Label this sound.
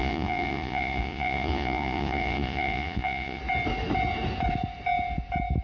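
train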